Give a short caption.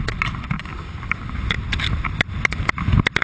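Snowboard sliding and carving on packed snow: a steady scraping hiss with many sharp clicks and knocks.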